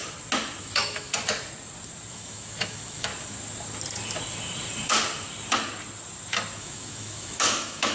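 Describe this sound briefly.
Click-type torque wrench clicking sharply, singly and in close pairs, as the connecting rod bolts of a Cummins 8.3L diesel engine are brought up to the 60 step of a 30-60-90 torque sequence.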